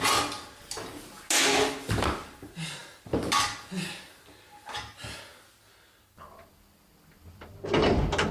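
A scuffle: a string of knocks, thuds and bangs in a small room, the loudest about one and a half seconds in, then it falls quiet for a second or two before another loud bang near the end.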